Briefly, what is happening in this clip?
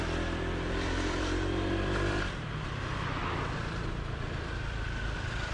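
Honda PCX 125 scooter's single-cylinder engine running at low road speed in traffic, its pitch rising and falling several times with the throttle, over road and traffic noise.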